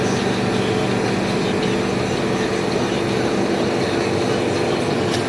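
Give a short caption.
Steady running noise of a vehicle on the move, heard from inside the cab: engine hum and road noise.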